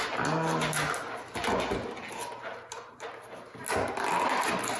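Hands handling and prying open a racket's packaging box: cardboard and plastic rustling and scraping, with a sharp click about four seconds in. A brief hummed voice sounds at about half a second in.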